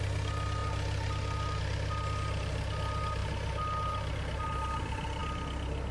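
A Bobcat machine's backup alarm beeping steadily, a short single-pitch beep a little more than once a second, over the constant drone of its diesel engine running.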